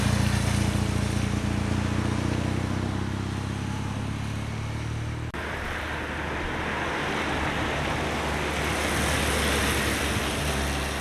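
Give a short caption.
Motorcycle engines heard from the roadside as several bikes ride one after another through a hairpin bend, starting with a Suzuki GSX-R sport bike and later a BMW GS adventure bike.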